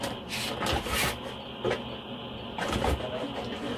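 Plastic shoe box being handled and turned over, giving a few soft knocks and rustles of plastic, the loudest about three seconds in.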